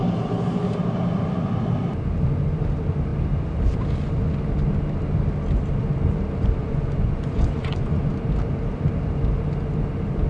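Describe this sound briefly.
Lockheed TU-2S jet's General Electric F118 turbofan running: a high whine with several overtones falls slowly in pitch over a low hum.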